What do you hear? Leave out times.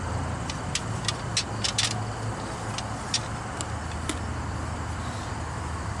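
Scattered sharp metallic clicks and taps of a coil of soft copper refrigeration tubing being unrolled and handled, over a steady low background rumble.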